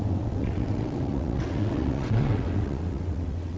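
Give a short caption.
Low steady rumble of room noise.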